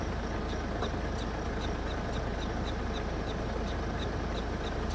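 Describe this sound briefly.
Steady low rumble of an idling vehicle engine.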